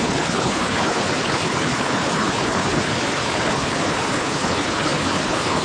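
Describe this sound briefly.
A fast mountain river rushing, a steady, unbroken sound of churning water.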